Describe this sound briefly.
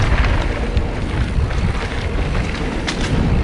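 Riding noise from a Nukeproof Scout 290 hardtail mountain bike rolling over a dirt trail: tyre rumble and rattles from the bike under heavy wind rumble on the microphone.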